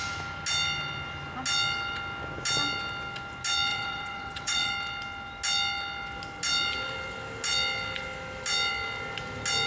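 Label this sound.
crossing bell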